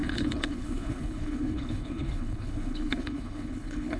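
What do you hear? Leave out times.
Steady low road and wind noise picked up by a camera mounted on a moving vehicle driving along a city street.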